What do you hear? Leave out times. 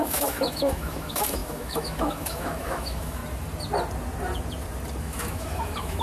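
A rooster and two hens pecking rice off a concrete floor: sharp, irregular tapping clicks of beaks, with soft low clucking between them.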